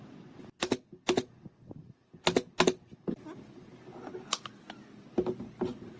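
Pine boards and the wooden frame of a folding stool knocking against each other and the workbench as they are handled: about eight sharp wooden clacks, starting about half a second in, some close together in pairs.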